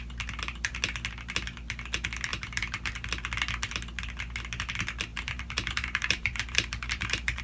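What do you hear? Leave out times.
Continuous fast typing on a custom MW65/Cheap68 r2 65% mechanical keyboard with lubed, filmed Gateron Black Ink v2 linear switches, PBT Cherry-profile keycaps, plate foam and a tape mod.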